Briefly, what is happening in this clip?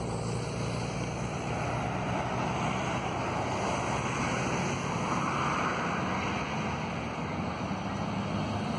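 A convoy of Volkswagen split-screen vans driving past one after another, their air-cooled flat-four engines running.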